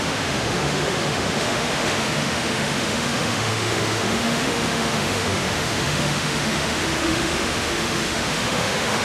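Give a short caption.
Steady hiss of a large indoor shopping mall's ambience, with faint, indistinct voices of people around.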